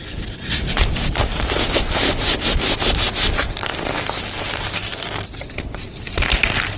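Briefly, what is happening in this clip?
Blocks of dyed gym chalk crushed and crumbled by hand: dry, irregular crunching and crackling as the chalk breaks, with soft, dusty powder squeezed between the fingers.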